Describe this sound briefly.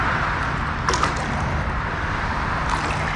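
Steady rumble of autobahn traffic on the bridge overhead.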